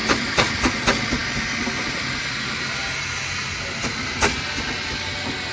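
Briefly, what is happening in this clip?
1899 steam traction engine at work, steam hissing steadily over a low hum.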